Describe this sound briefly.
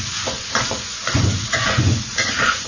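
Crab fried rice sizzling in a wok while a metal spatula scrapes and tosses it in runs of quick strokes.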